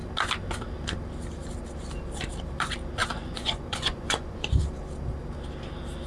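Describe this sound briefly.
A deck of oracle cards being shuffled by hand.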